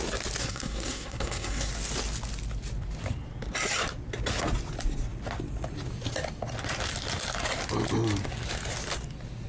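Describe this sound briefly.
Foil 2018 Panini Select football card packs crinkling as they are handled and the cardboard hobby box is torn open, with scattered sharp clicks and rustles.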